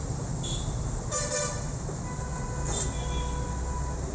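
A horn sounds in two short toots about one and a half seconds in, then a fainter steady horn-like tone, over a steady low traffic rumble.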